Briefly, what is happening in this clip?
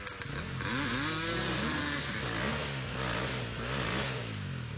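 Enduro dirt bike engine revved again and again, its pitch rising and falling in short bursts as the rider works the bike over rough, rocky ground.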